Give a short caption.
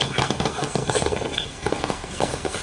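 Plastic blade cap being screwed onto a personal blender cup by hand: a run of small irregular clicks, scrapes and knocks of plastic on plastic, with no motor running.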